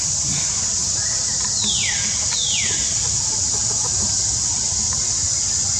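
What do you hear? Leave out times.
Steady high-pitched drone of insects in the trees.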